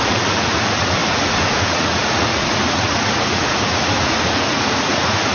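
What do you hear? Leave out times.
Steady, even rushing noise like running water, unchanging throughout.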